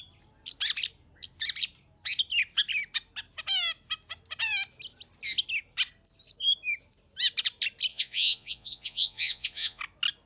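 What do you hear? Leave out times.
Long-tailed shrike (cendet) singing in rapid runs of sharp, high chattering notes.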